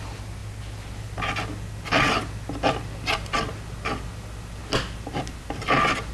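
Wooden popsicle stick spreading and scraping thick acrylic gel medium across a gessoed panel: soft, irregular scraping strokes over a low steady hum.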